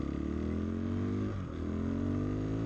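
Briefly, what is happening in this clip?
Husqvarna 501 dual-sport motorcycle's single-cylinder four-stroke engine accelerating through the gears.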